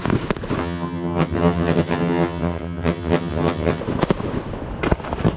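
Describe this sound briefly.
Aerial fireworks display.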